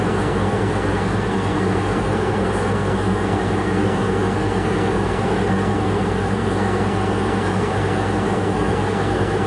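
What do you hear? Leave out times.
Steady hum inside an electric locomotive's cab, with several steady tones from its running equipment.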